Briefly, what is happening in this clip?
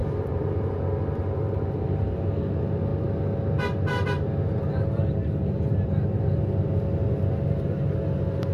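A coach's engine and road rumble running steadily, heard from inside the cabin.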